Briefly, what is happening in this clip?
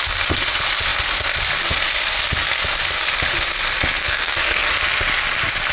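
Marinated chicken pieces sizzling in hot oil in a nonstick frying pan, with a silicone spatula stirring and turning them, and a few light knocks against the pan.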